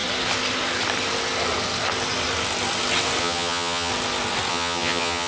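Small motorcycle engine running steadily, with one sharp click about one and a half seconds in.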